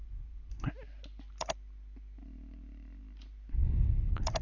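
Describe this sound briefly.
Computer mouse button clicks.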